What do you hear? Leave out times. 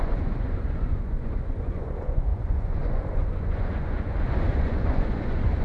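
Wind rushing over the microphone of a camera on a paraglider in flight.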